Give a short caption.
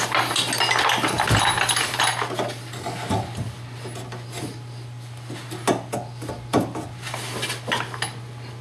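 Hooked seal puller scraping, clicking and knocking against a steel axle seal and the axle housing as it is hooked in and levered, in irregular bursts with short scrapes. The seal is holding fast: it is in very tight, likely rusted in.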